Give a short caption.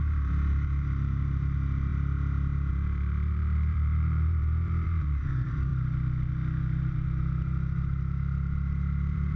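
2004 Aprilia Futura's 998 cc V-twin engine running as the motorcycle rides along, heard close from the tank.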